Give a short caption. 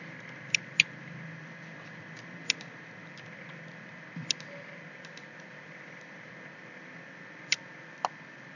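Computer mouse clicking.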